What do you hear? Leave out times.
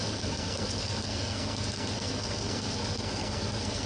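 Motorized bangka's engine running steadily with a fast, even chugging, over a steady hiss.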